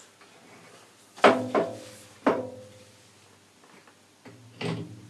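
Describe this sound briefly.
Heavy metal parts of a high-speed milling head knocking together as the head is handled and fitted to the mill: four sharp clunks, each ringing briefly.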